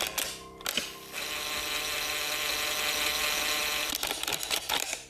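A run of sharp mechanical clicks and clacks, then a steady hum for about three seconds, then another quick cluster of clicks.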